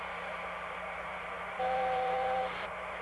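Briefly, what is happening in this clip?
Cockpit voice recorder audio from a Boeing 747 freighter's flight deck: a steady hiss with a low hum.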